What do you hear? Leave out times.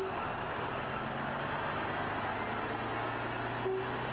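Running noise of an ES401 catenary-maintenance railcar heard right at its bogie: wheels rolling on the rails with a continuous rumble and rattle of the brake gear and suspension.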